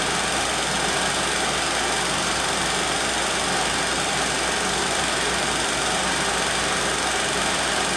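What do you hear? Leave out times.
16mm film projector running: a steady mechanical whirr and hum.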